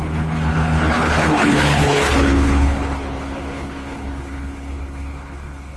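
A motor vehicle passing by: engine noise swells to a peak about one and a half seconds in, its pitch shifting, then fades away over a steady low hum.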